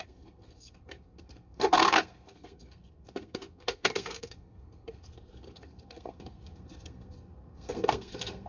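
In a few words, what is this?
plastic bottle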